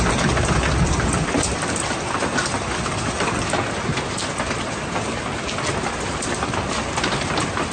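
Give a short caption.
Steady rain pattering, with many sharp individual drop ticks.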